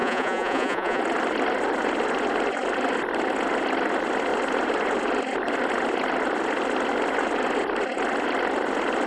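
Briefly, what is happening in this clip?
A steady, even rushing noise with no tone, beat or voice in it.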